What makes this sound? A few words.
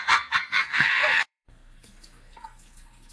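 laughter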